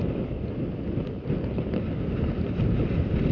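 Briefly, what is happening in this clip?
Wind buffeting a moving action camera's microphone during a fast descent over snow.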